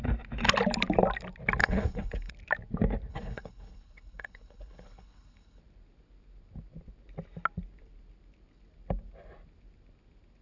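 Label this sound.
water splashing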